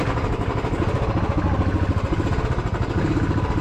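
Royal Enfield motorcycle engine running as the bike is ridden, with a rapid, even beat.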